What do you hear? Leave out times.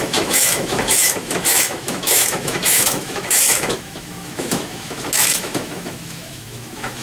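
Ratchet wrench tightening a scooter's front axle nut.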